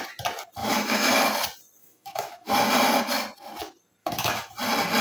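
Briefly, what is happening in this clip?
Steel kitchen knife blade drawn through a slot of a BAUM ZINDECH ZRT-400 manual knife sharpener, the edge scraping against the sharpening stones.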